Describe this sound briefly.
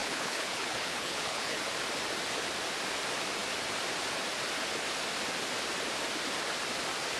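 Small waterfall pouring down a rock face into a pool: a steady rush of falling water.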